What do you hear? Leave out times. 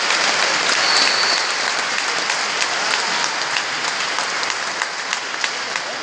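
Congregation applauding.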